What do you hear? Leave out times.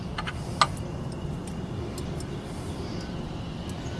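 A few light metallic clicks as a folding hex-key set knocks against a chrome Delta shower-valve handle while its set screw is worked, over a steady low background hum.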